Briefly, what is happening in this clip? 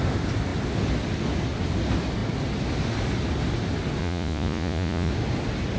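White-water rapids rushing through a narrow rock channel.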